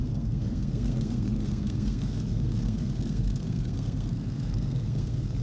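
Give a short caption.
Car driving on a wet road, heard from inside the cabin: a steady low rumble of engine and tyres, with a fainter hiss of tyres on wet asphalt.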